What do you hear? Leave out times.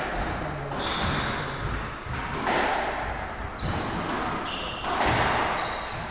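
Squash rally.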